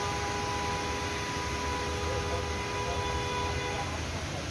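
A vehicle horn held in one long blast of two steady notes together, stopping about four seconds in, over the steady rush of floodwater running down the street.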